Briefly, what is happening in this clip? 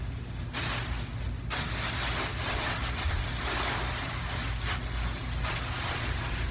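Rustling and shuffling as things are handled during tidying, in patches.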